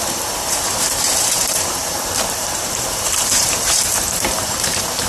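Gravy simmering in a pan, with scattered small pops and soft plops as fried sprouted mung and moth bean vadas are dropped into it one by one.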